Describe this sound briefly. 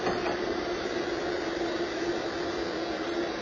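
A large truck running close by out of view.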